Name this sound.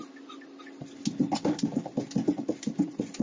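footsteps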